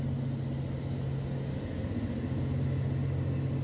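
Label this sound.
diesel locomotive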